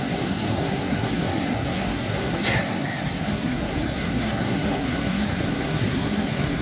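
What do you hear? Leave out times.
Steady rushing drone with a constant thin whine from a parked Boeing 737-900ER airliner, with one short click late on.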